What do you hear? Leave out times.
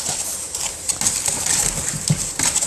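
American Bully puppies' paws and claws tapping and scrabbling on the hard plastic floor of a kiddie pool, rustling the bedding: a run of irregular clicks and taps.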